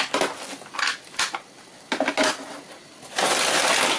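Packing material being handled: several sharp clicks and taps, then from about three and a half seconds in a dense crinkling and rustling of the wrapping.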